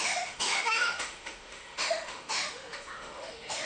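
A young child coughing in short bursts, about five spread over four seconds.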